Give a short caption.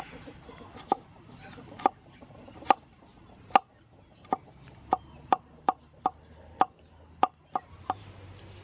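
Cleaver chopping carrot on a wooden cutting board.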